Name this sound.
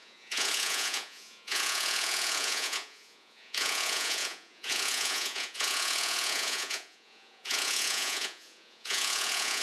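impact wrench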